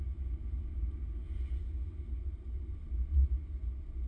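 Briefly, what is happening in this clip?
Car driving on the road, heard from its dashboard: a steady, muffled low rumble of engine and road noise.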